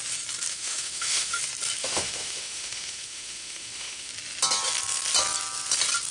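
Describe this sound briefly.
Sliced onion, yellow bell pepper and scallion sizzling in a hot wok while a metal spatula tosses and scrapes them against the pan.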